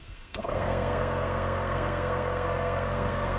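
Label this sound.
air compressor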